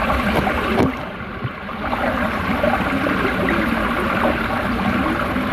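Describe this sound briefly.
Shallow water rushing and splashing steadily as it runs over granite blocks and down a stepped stone channel.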